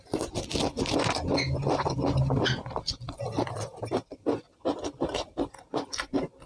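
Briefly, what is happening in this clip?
Close-miked chewing and crunching of raw vegetables dipped in sambal, wet mouth clicks throughout.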